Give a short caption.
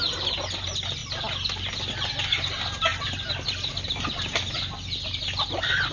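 A flock of chickens and chicks clucking while they peck at feed around a plate, with many small pecking clicks.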